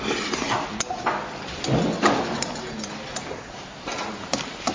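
Noodles being slurped and eaten, with chopsticks clicking and scraping against a stainless steel bowl in short sharp taps.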